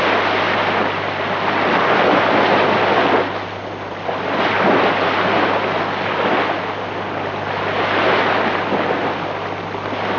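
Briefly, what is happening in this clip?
Sea waves washing in and breaking.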